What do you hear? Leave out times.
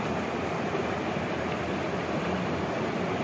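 Shallow rocky river rushing over stones close to the microphone, a steady even water noise.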